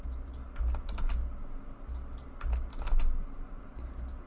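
Computer keyboard keys and mouse buttons clicking in quick clusters of a few clicks each, as Ctrl+R loop cuts are placed and confirmed with left and right clicks.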